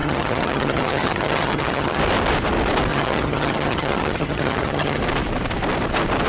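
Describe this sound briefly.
Steady, loud rush of wind and road noise inside a car moving at highway speed, with wind buffeting the microphone.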